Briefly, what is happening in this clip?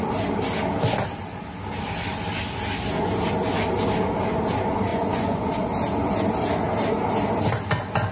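Rice noodles being stir-fried in a wok over a high-flame gas burner: a steady burner rush and sizzle, with a steel ladle repeatedly scraping and knocking against the wok as the noodles are tossed.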